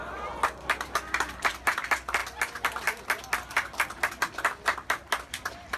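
Hands clapping steadily in time, about four claps a second, as the raised pyramid formations are held up.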